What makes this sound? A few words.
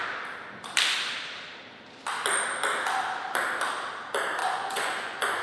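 table tennis ball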